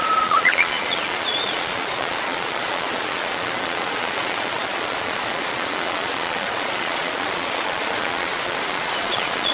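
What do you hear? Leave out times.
Waterfall: a steady, even rush of falling water. A few faint high chirps are scattered through it.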